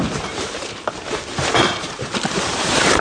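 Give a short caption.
Handling noise of nylon tent fabric and packaging: irregular rustling and crinkling with scattered knocks and clicks as the canopy is packed into its bag and boxed.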